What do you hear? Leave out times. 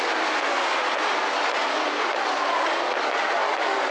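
Fireworks going off.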